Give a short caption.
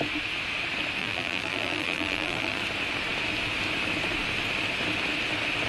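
Steady rain falling on the forest and nest, heard as an even hiss through the nest webcam's microphone.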